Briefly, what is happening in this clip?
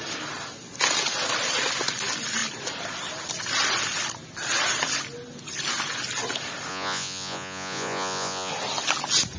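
Crumbly sand-and-cement chunks broken by hand and poured into a plastic basin of water: gritty splashing in repeated handfuls with short pauses between.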